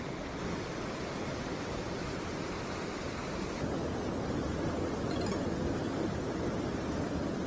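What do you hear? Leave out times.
A mountain stream rushing over rocks and a small cascade: a loud, steady rush of whitewater.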